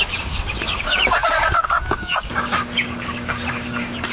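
Silkie chicks peeping, a rapid run of short, high, falling chirps, with a denser flurry of calls a little over a second in.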